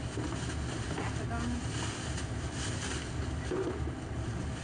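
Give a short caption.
Shopping bags rustling as items are taken out and handled.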